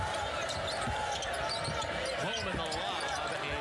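Basketball dribbled on a hardwood arena court, a few low thuds, over the steady crowd noise and voices of a game broadcast.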